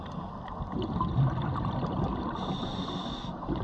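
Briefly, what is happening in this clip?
Scuba diver breathing through a regulator underwater.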